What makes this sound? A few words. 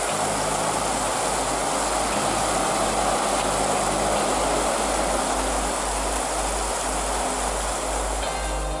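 bus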